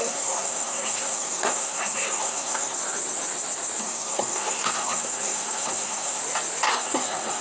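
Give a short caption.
Steady, high-pitched, finely pulsing chorus of insects. A few sharp knocks and clicks from stage equipment being handled cut through it.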